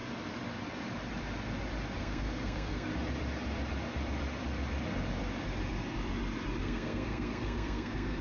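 Kitchen range-hood vent fan running with a steady whir, with a low rumble coming in about half a second in.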